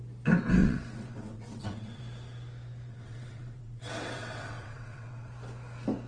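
A man's breaths and sniffs, with a thump about half a second in and a short click near the end, over a steady low hum.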